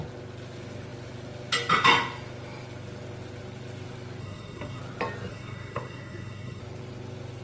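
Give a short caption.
Wooden spatula stirring and knocking against a stainless steel saucepan of clams and lobster.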